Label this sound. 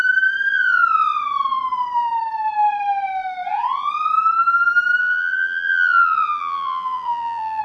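siren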